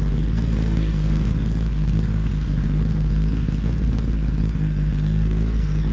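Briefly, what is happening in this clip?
Kawasaki ZX-10R's inline-four engine idling loud and steady through a short exhaust can.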